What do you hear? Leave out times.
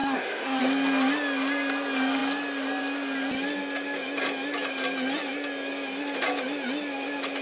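Caterpillar M318D wheeled excavator running as it moves in: a steady machine whine that wavers slightly in pitch.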